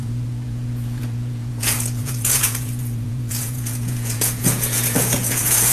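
A plastic bag of styrofoam eggs rustling and crinkling in short, irregular bursts as it is handled, over a steady low electrical hum.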